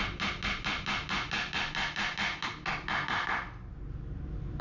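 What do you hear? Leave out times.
Hammer blows.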